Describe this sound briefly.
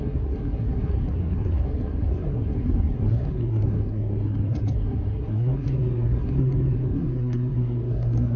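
2003 Subaru Impreza WRX STi's turbocharged flat-four engine running on track.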